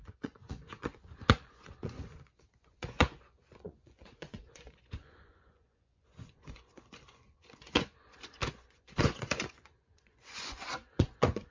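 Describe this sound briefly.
VHS tapes, hard plastic cases and cardboard sleeves being handled: irregular clicks and knocks of plastic with short rustling and sliding sounds.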